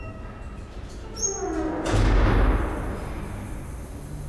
the city, the country & me: february 18, 2013